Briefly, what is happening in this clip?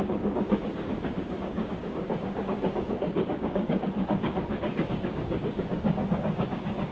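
A Q6 0-8-0 steam locomotive works a passenger train, its exhaust beating out a steady, rapid rhythm of chuffs.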